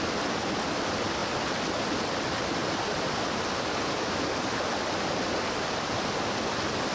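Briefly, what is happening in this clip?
Waterfall: steady, unbroken rushing of falling water.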